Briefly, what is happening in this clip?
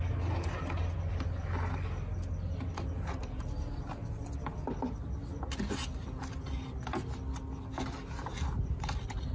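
Light workbench handling sounds: scattered sharp clicks and taps, with soft scraping and rubbing, over a steady low hum.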